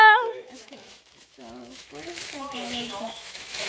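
A drawn-out voice ends about half a second in, followed by quieter talking, over faint crackling from hands pressing and pulling sticky slime on a plastic sheet.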